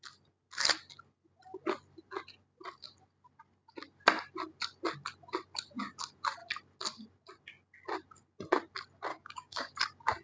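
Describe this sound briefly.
A person chewing mouthfuls of rice and curry close to a clip-on microphone.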